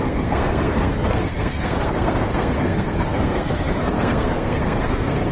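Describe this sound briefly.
Steady rush of wind buffeting the microphone over the running rumble of a moving train.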